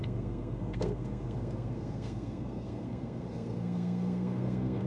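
Iveco HGV's diesel engine heard from inside the cab, pulling a laden trailer with a steady low drone that grows stronger about four seconds in.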